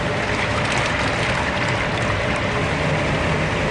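Steady machine running under rushing, splashing water from a fish-transport tank of brown trout being scooped with a long-handled dip net.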